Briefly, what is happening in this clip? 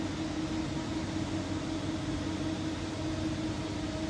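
Machinery of a plastic film recycling and pelletizing line running: a steady mechanical hum with a held drone on top.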